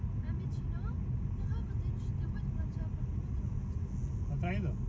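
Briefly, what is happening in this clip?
Car driving along a road, heard from inside.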